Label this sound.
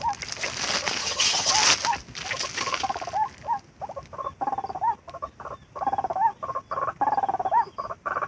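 waterhen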